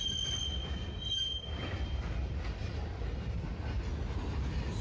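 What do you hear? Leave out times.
Freight train of autorack cars rolling past: a steady low rumble of wheels on rail, with short high-pitched wheel squeals breaking in several times.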